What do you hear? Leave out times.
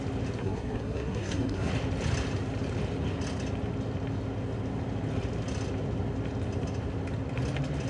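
City bus driving, heard from inside at the front of the cabin: a steady hum over low engine and road rumble.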